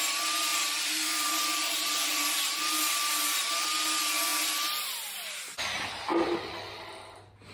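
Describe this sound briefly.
Angle grinder with a cutting disc cutting through a tractor exhaust pipe in two runs.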